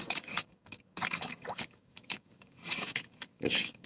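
A hooked tilapia thrashing at the water's surface while being played on the line: a series of irregular splashes.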